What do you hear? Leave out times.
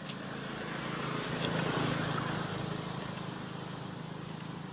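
A distant motor vehicle's engine passing.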